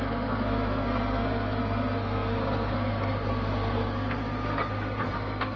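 ACE backhoe loader's diesel engine running steadily while the backhoe arm works, heard from the operator's cab, with a few short knocks near the end.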